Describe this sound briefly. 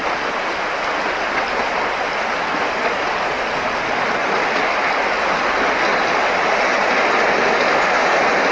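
A first-generation diesel multiple unit approaches along the track.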